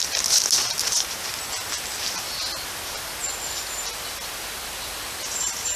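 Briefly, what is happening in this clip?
Columbian black-tailed deer walking away through dry fallen leaves.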